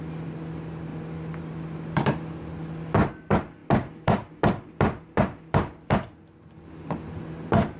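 Wooden soap loaf mold with a silicone liner knocked down on a wooden counter again and again to settle the freshly packed hot-process soap. A double knock comes about two seconds in, then a run of about nine even knocks at roughly three a second, a short pause, and three more knocks near the end.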